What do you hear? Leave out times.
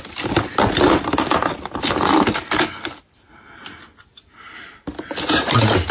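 Hands rummaging through a plastic storage tub: plastic artificial plants and small plastic containers rustling, crinkling and clattering against each other, in several bursts with short pauses between.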